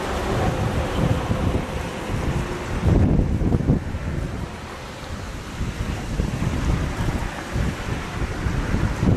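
Wind buffeting the microphone: an uneven low rumble that rises and falls.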